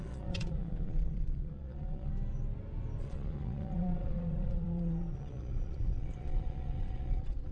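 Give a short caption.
Volvo L60H wheel loader's diesel engine running while plowing snow, its pitch rising and falling as the revs change, with a few sharp knocks and rattles along the way.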